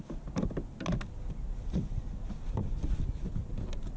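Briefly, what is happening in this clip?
Handling clicks, knocks and creaks as a fish-scent container is opened and the scent applied to a lure, over a steady low rumble.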